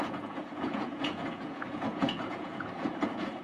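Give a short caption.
Hotpoint NSWM 843C inverter-motor washing machine drum turning during the wash, tumbling a full load of wet laundry through soapy water with steady sloshing and clattering.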